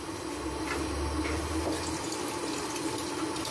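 Water running steadily, like a tap, with a few faint clinks.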